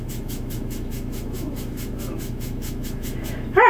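Rapid, even scratchy strokes of a toothbrush brushed through hair, about eight a second, fading out after a couple of seconds, over a low steady hum. Near the end, a short, loud, high-pitched cry.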